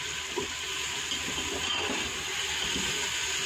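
Beef and tomato masala sizzling in oil in an open aluminium pressure cooker, at the frying-down stage just after the tomatoes go in. A metal spoon scrapes the pot a few times as it is stirred.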